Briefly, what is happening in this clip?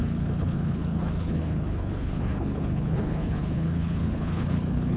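Can-Am Maverick side-by-side's engine running under load off-road, its pitch dipping and climbing several times as the throttle is eased and opened.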